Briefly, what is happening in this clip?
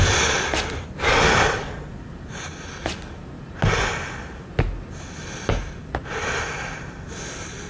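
A person eating from a plastic meal tray: sharp clicks and knocks early on.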